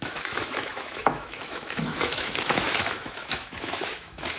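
Paper burger wrapper crinkling and rustling as it is unfolded by hand, with many small irregular crackles.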